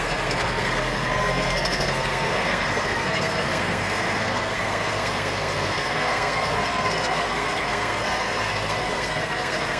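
A plastic toy tractor and its plough pushed by hand through sand: a steady scraping hiss with faint, thin whining tones.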